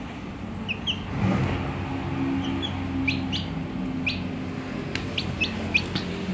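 Day-old chick peeping in short, high chirps, scattered at first and coming more often in the second half, over a low steady hum.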